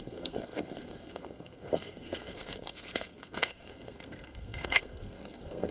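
Footsteps crunching and shuffling through dry leaf litter and twigs, with gear and clothing rustling, as players move quickly through the woods. Scattered sharp snaps and clicks run through it, the loudest about five seconds in.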